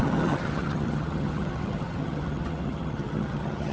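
Steady wind and sea noise aboard a sailing yacht at sea, with a low steady hum underneath; the level drops slightly about half a second in.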